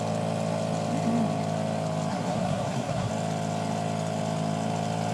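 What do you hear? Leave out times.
A small fishing boat's engine running at a steady speed with the boat under way, its pitch holding even throughout.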